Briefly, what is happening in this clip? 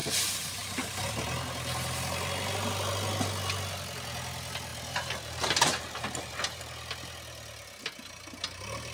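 JCB 3DX backhoe loader's diesel engine running, rising and falling as the load comes on and off while the front bucket digs into and lifts earth.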